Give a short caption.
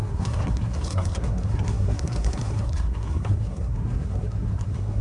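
Car rolling along an unpaved gravel road, heard from inside the cabin: a steady low rumble of tyres and body, with scattered clicks and crackles of gravel against the car.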